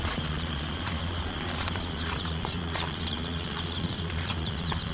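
Crickets chirring steadily in a continuous high-pitched drone, with a few faint ticks.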